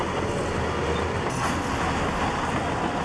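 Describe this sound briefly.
Shantui crawler bulldozer's diesel engine working under load as it pushes soil, a steady heavy-machinery din whose low rumble swells and eases.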